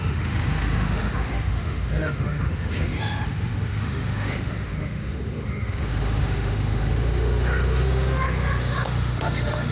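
Shouts and calls of footballers and onlookers across an outdoor pitch, over a steady low rumble that swells for a couple of seconds past the middle. Two sharp knocks come close together near the end.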